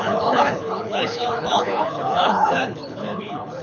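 Several men's voices overlapping.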